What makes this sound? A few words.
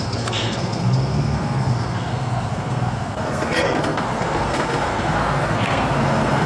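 pickup truck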